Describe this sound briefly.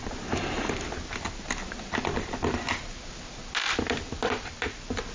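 Small clicks and scrapes of Phillips screws being undone from a hard plastic housing.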